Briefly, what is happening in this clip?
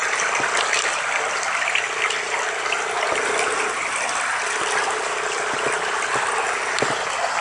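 Shallow canyon creek trickling over stones, a faint, steady babble.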